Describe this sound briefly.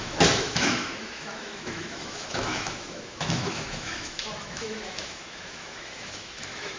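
Bodies thrown onto padded training mats, each landing with a heavy thud and slap.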